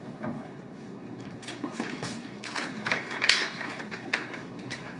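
Dry-erase marker writing on a whiteboard: a run of short scratchy strokes and squeaks, sparse at first and coming thick and fast in the second half.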